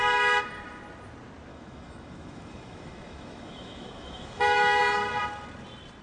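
Car horn honking twice, two long steady blasts about five seconds apart, over steady street traffic noise; the second blast fades out more slowly.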